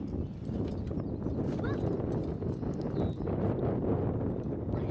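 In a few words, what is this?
wind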